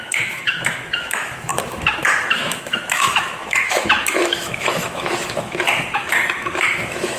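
Close-up eating sounds: wet chewing and lip smacks over a mouthful of rice and fried tempeh, heard as a run of short, irregular clicks.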